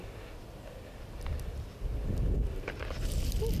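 Wind rumbling on the camera's microphone and mountain-bike tyres rolling on a dirt track. The rumble grows much louder about halfway through as the bike picks up speed, with a few sharp clicks and rattles from the bike.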